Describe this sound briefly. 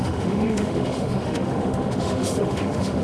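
Engine and road noise inside a moving vehicle: a steady low drone.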